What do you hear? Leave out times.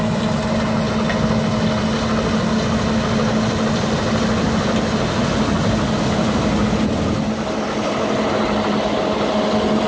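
Versatile combine harvester running under load while harvesting, a steady engine and threshing drone with a constant hum.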